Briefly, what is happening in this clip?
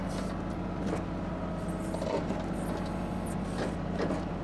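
TYM 2515H compact tractor's diesel engine running steadily while its backhoe digs, with a few sharp knocks and scrapes from the bucket working the ground.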